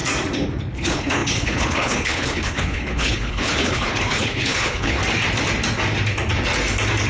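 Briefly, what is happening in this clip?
Rapid, irregular metallic clicking and ratcheting from the lift motor's fittings being hand-tightened onto a steel ceiling strut bracket.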